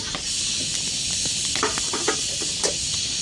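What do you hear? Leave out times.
Outdoor wood cooking fire and steaming pot: a steady hiss with scattered crackles and clicks.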